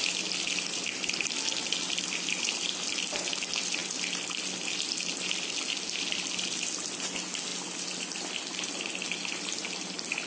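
Sambar dal boiling in an aluminium kadai on a gas stove: a steady crackling hiss of bubbling and sizzling, with a faint low hum underneath.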